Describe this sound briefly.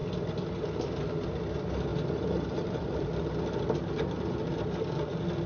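Small animal-feed pellet mill running under load, a steady motor hum and mechanical rattle as it presses mixed pig feed into pellets.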